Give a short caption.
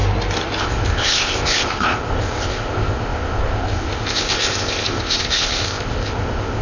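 Paper and plastic phone-box packaging rustling and crinkling in irregular bursts as it is handled.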